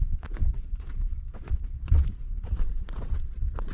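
Footsteps on dry, stony dirt ground, a steady walking pace of a few steps a second, over a low rumble.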